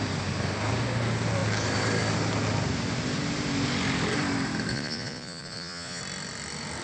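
Motorcycle engine running steadily while riding along a city street, with a low hum that eases off about five and a half seconds in, amid street noise.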